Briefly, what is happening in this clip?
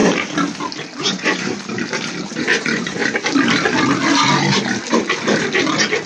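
Several pigs grunting and squealing.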